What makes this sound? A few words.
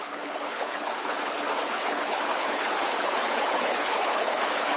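stream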